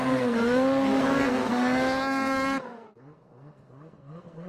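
Snowmobile engine revving hard and high, its pitch wavering, as the sled powers up a steep snow bank; it stops suddenly about three seconds in. A quieter engine then follows, rising in short quick bursts of throttle.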